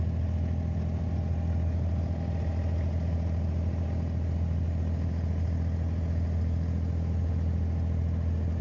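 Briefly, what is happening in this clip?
Inboard diesel engine of an abra water taxi running steadily underway, a loud low hum.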